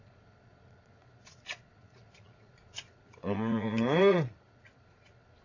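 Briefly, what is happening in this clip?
Close-miked eating of a fried chicken wing: scattered wet mouth clicks and smacks while chewing.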